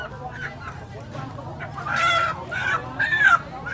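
Live chickens squawking: two loud calls, the first about halfway through and the second just past three seconds.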